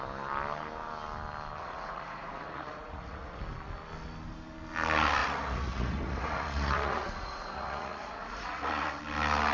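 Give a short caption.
Align T-Rex 600 electric RC helicopter in flight: the rotor and brushless motor whine rises and falls in pitch over and over as it manoeuvres and passes, with wind rumbling on the microphone.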